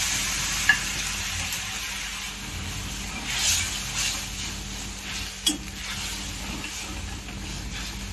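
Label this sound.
frying pan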